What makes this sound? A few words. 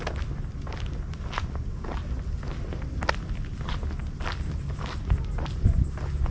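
footsteps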